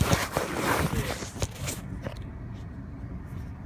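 Rough rubbing and rustling from a handheld phone being moved about for roughly two seconds, then the low, steady hum of the vehicle's engine running.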